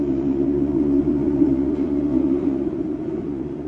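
Running noise inside a Nagoya Municipal Subway 5050-series car in a single-track shield tunnel: a loud, steady rumble that swells a little mid-way and eases slightly near the end.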